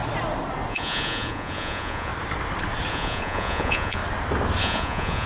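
A steady low rumble, with a few short sharp clicks as rusty iron railroad spikes stuck to a pull magnet are handled and knock against it.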